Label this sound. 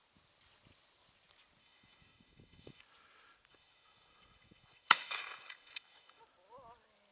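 gunshot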